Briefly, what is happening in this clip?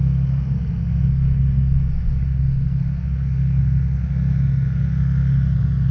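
Cessna 414A Chancellor's twin turbocharged piston engines (Continental TSIO-520s) running at low taxi power, a steady low propeller drone.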